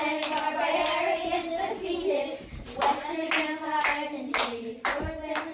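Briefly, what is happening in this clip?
A group of children singing a memorized chant together while clapping their hands along, with a couple of brief pauses between verses.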